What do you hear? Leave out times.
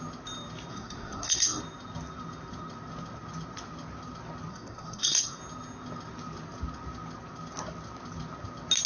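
Desk call bell struck by a dog's paw or nose.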